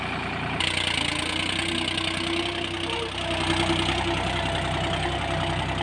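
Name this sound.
tractor engine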